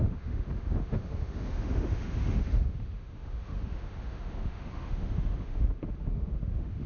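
Wind buffeting the microphone of a phone used without an external mic, giving a heavy, uneven rumble, over sea surf breaking and washing up a sandy beach. The rush of the surf swells about one and a half seconds in.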